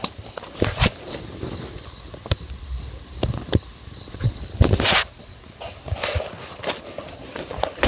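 Irregular footsteps, scuffs and knocks of someone walking in the dark and kicking irrigation tubing, with a louder knock about four and a half seconds in.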